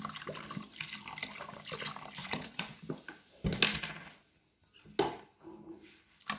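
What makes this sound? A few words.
pouring water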